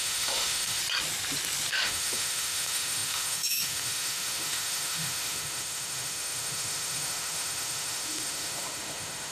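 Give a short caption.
Food frying in hot oil in a wok.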